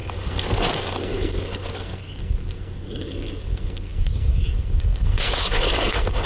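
Wind rumbling on the microphone, with small clicks and scrapes from fingers working fishing tackle right next to it. The handling gets louder and busier about five seconds in.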